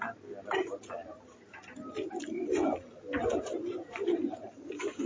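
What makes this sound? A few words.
pigeon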